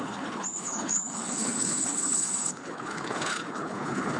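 Miniature steam train running past on ridable-gauge track, with a steady rumble and clatter of wheels on rail. Near the start a thin, high, shrill tone sounds for about two seconds, broken briefly once, and a short hiss comes about three and a half seconds in.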